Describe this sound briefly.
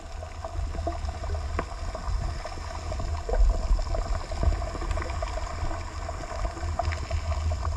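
Underwater sound heard through an action camera's waterproof housing.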